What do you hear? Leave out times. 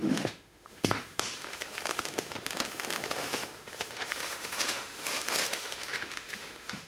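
Newspaper crinkling and rustling in many short crackles as the sheet is rubbed with a hard roller over an inked collagraph plate and handled.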